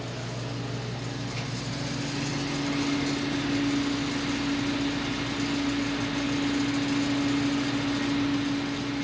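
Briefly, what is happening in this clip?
Forced-air gas garage unit heater starting up and running.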